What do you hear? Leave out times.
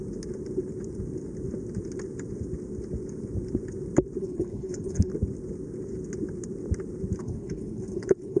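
Underwater sound heard through a submerged camera: a steady muffled rumble with sharp clicks.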